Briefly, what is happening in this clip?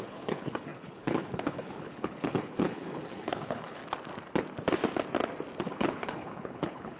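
Many fireworks going off at once: rockets launching and bursting in a dense, continuous barrage of bangs and crackles, with a few short falling whistles.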